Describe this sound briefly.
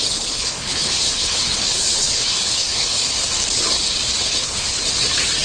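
Country-chicken curry with coconut milk just added, sizzling and bubbling in a clay pot: a steady hiss.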